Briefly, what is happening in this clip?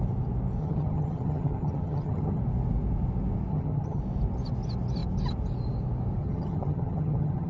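Car cabin noise while driving on an open highway: a steady low drone of engine and tyres on the road.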